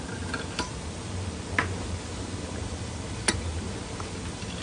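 A few faint, scattered clicks from fly-tying tools being handled at the vise, over a low steady hum.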